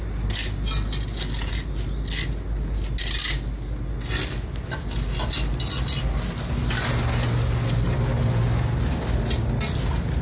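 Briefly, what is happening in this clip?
Metal litter tongs clicking and scraping against a concrete gutter as leaves and litter are picked out, in irregular short clinks.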